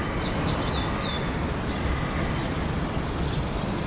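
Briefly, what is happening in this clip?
Outdoor ambience: a steady bed of background noise with birds singing.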